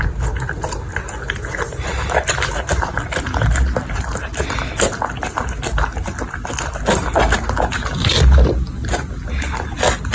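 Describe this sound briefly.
A husky eating tuna out of a small open tin: a steady run of quiet wet licking and chewing clicks as her tongue works the fish out of the can.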